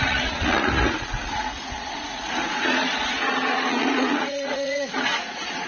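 Jet of water from a garden hose's brass spray nozzle hissing and splashing steadily onto stone paving. About four and a half seconds in, a short pitched voice-like call sounds over the spray.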